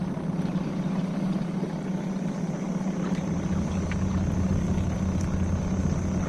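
Small boat's motor running steadily at low speed, a low even hum with a thin high whine above it.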